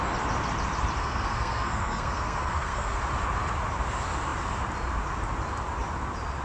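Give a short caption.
Steady low hiss and rumble of background noise, with a few faint ticks.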